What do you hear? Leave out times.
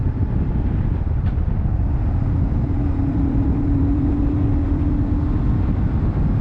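BMW R 1150R's boxer twin engine running at a steady cruise while riding, mixed with heavy wind rush on the camera microphone.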